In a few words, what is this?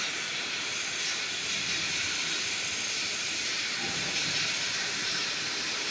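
hiss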